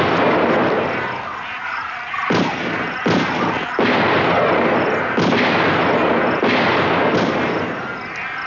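Volley of shotgun shots at a duck shoot: about seven blasts at irregular spacing, each trailing off slowly and overlapping the next.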